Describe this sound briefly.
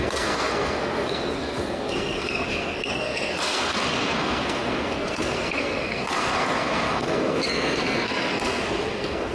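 Badminton rally.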